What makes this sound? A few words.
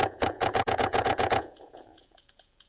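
paintball gun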